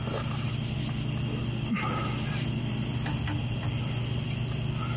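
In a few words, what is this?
cutting torch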